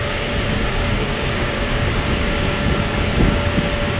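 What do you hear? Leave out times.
Steady drone of running crematorium machinery, heavy in the low range.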